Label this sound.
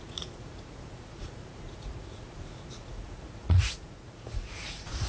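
brushing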